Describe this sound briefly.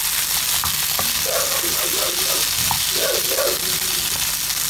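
Chicken, sliced bell peppers and onion sizzling in a frying pan on high heat and being stirred with a wooden spoon.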